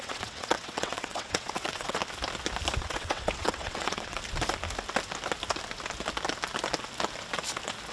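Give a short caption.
Rain falling, a dense, uneven run of small drop hits.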